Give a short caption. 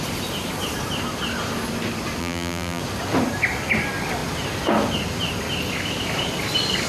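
Outdoor ambience.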